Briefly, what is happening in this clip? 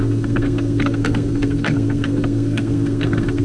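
Scattered light clicks and taps of thermostat wires being handled and fitted into the terminals of a Honeywell HZ322 zone control board, over a steady low hum.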